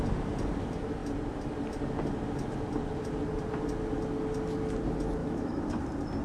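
Cabin noise inside a moving Mercedes-Benz Sprinter passenger van: a steady low rumble of road and engine with a faint steady hum over it.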